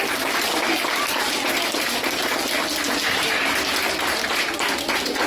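Sustained applause from a crowd of seated schoolchildren: many hands clapping at once, steady and dense.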